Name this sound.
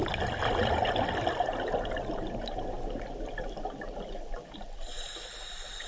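underwater ambience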